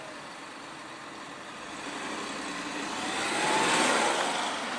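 Citroën C4 with the 1.2 PureTech 130 three-cylinder turbo petrol engine driving past, growing louder to a peak about four seconds in as it goes by, then easing off.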